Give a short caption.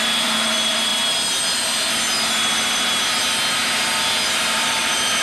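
DTJ 100 handheld electric stone-cutting saw running as it cuts along a stone block, a steady high whine.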